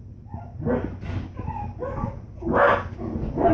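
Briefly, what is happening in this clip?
Three-week-old Pembroke Welsh Corgi puppies yipping and squealing in short, scattered calls as they play.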